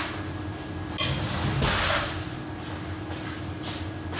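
Kitchen drawer and spoon being handled: a sharp click about a second in, then a louder knock just under a second later, over a steady low hum.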